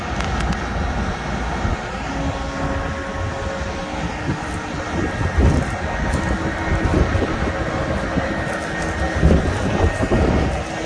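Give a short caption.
Tractor pulling a Bourgault air drill and air cart into the ground.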